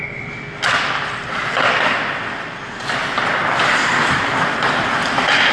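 A single steady whistle blast lasting about a second and a half, then ice hockey play: sharp clacks of sticks and puck about a second in, again a second later and again near the end, over the scraping of skates on the ice.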